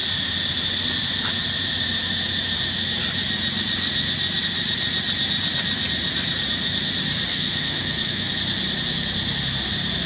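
Steady high-pitched insect drone over a low rumble, and near the end a monkey's short pitched squeak.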